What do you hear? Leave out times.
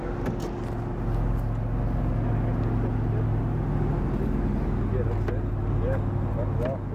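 Dodge Charger's 3.5-litre high-output V6 idling steadily.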